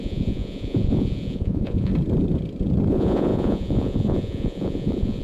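Wind buffeting the microphone of a bicycle-mounted action camera while riding, a low gusty rumble that swells about two and a half seconds in.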